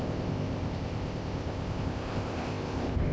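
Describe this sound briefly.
Steady wind rumble on the microphone mixed with rushing water from a fast-moving warship's wake.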